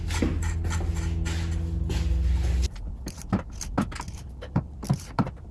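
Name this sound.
ratchet wrench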